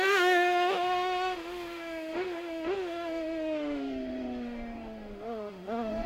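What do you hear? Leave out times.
Small race car's engine at high revs.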